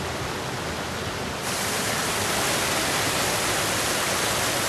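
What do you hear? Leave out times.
Rushing water of a mountain stream.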